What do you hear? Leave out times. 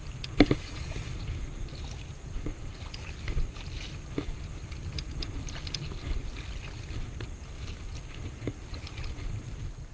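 Small waves lapping and splashing around a wading angler, with a steady low rumble of wind on the microphone. Scattered light ticks and knocks come from handling a spinning rod and reel.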